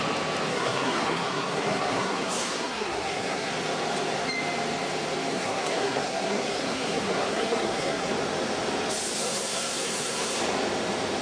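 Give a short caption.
Steady machine noise in a workshop.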